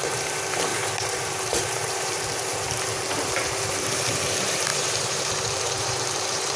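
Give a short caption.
Marinated pork belly sizzling as it sears in a pot, a steady frying hiss.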